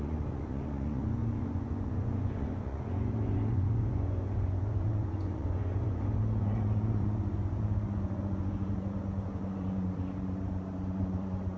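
A low, steady engine drone with several humming tones, one of which slides slightly lower about halfway through.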